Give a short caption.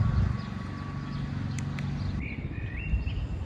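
Outdoor city ambience.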